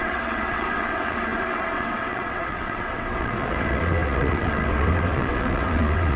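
Steady hiss of escaping steam from a standing LMS Black Five steam locomotive, with a low hum joining about three seconds in.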